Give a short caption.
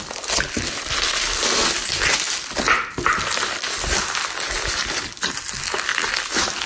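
Hands squeezing and kneading a large lump of foam-bead slime: the tiny foam beads crackle and crunch almost without pause, rising and falling with each squeeze.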